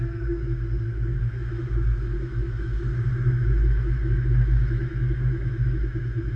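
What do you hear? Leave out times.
Light rail train running along the track: a steady low rumble with a faint steady hum and a thin high whine over it.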